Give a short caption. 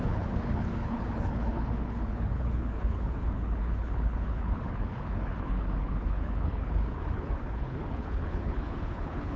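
Busy city street ambience.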